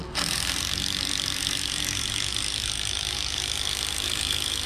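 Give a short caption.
Cordless Makita impact driver hammering long screws into a heavy rough-sawn timber fascia board, a steady rattling buzz with a few short stops and clicks along the way.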